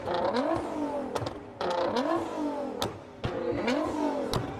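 A modified car's engine revved hard in about four quick blips, each a rising pitch that drops back. Sharp exhaust pops and cracks come as the throttle closes between revs.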